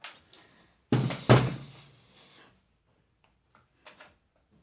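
Two loud thumps close together about a second in, dying away quickly, with a few faint knocks of handling around them.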